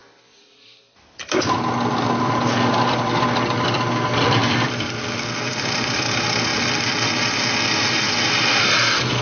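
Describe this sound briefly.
Drill press running steadily and drilling into a steel strip, cutting metal chips.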